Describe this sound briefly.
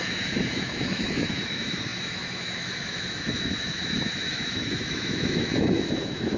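Supercharged LSA V8 idling as a steady hum with a thin, even high whine, under irregular rustle and buffeting on the phone's microphone.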